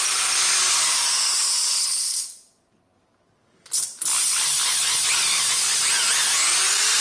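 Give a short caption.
Corded electric drill boring pilot holes through wooden poles.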